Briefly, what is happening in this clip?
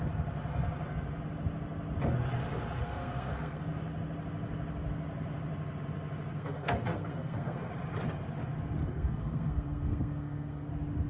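Case 888 excavator's diesel engine running steadily while the boom, stick and bucket are worked. A higher hydraulic tone comes and goes several times as the controls are moved, with a few sharp metal knocks.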